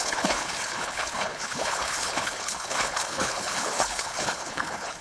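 A swimmer splashing through lake water with arm strokes and kicks: a run of irregular splashes.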